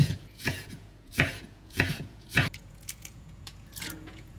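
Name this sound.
knife chopping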